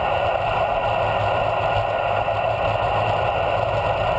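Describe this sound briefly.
Steady rush of wind and tyre noise from a bicycle coasting downhill fast on asphalt at 30 to 40 mph, picked up by a camera mounted on the handlebars.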